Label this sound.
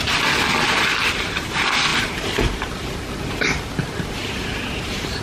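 nappy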